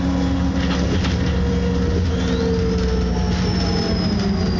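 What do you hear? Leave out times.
City bus heard from inside the passenger cabin, its engine and drivetrain whine falling slowly in pitch as it slows down.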